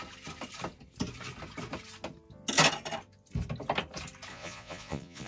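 Washing up by hand in a small stainless-steel sink: dishes and cutlery clinking and clattering against each other and the sink, with water sloshing. The loudest clatter comes about two seconds in.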